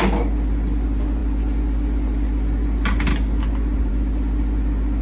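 A few light clicks and clacks as a metal espresso portafilter is handled and set down on a kitchen scale, over a steady low hum.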